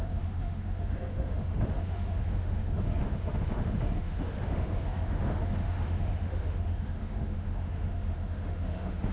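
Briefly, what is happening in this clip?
Steady low rumble of a moored fishing boat's engine running, with voices in the background.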